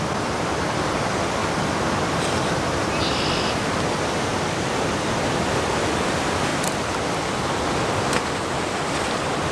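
Steady rush of a fast, shallow river flowing over a rocky bed and spilling over a low weir.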